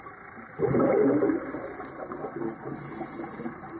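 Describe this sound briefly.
Underwater ambience on a diver's camera.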